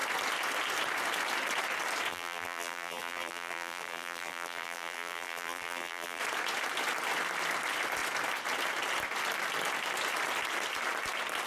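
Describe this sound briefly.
Audience applause.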